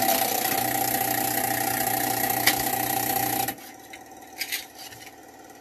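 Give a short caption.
Sony MDS-JE510 MiniDisc deck's disc loading mechanism working. A few clicks.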